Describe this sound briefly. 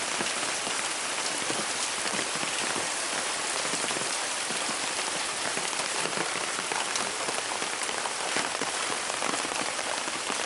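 Heavy rain falling through forest, a loud, steady, dense hiss with many individual drops ticking on leaves and surfaces.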